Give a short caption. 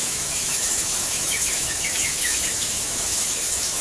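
Steady backyard ambience: a constant high-pitched hiss, with a few faint short chirps scattered through it.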